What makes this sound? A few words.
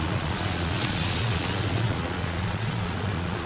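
ambient noise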